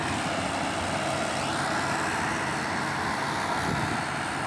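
Tractor diesel engine running hard under heavy load as it strains to pull a fully loaded trolley that is barely moving, a steady, loud, noisy drone.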